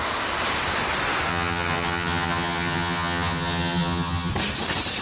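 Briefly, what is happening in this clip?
Audi A4 test car driving at speed on a test track, a steady rush of road noise.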